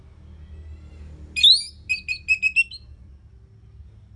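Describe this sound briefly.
Orange-headed thrush singing loudly.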